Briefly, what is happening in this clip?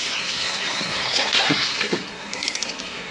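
Lake water lapping and trickling against the bass boat's hull.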